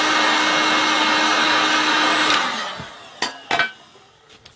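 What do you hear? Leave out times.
Electric heat gun blowing with an even whir and a steady low hum as it heats a bamboo cane to soften it for straightening.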